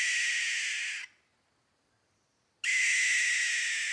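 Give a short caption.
Barn owl alarm call.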